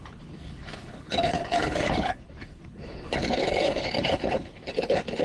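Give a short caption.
Concrete roof tiles scraping and rubbing against each other as they are lifted, slid and set back in place, in irregular bursts with a few clinks of tile on tile.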